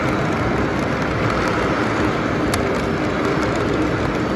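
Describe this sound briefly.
O-gauge model intermodal train's cars rolling steadily past on the track, a continuous rattle of metal wheels on rail.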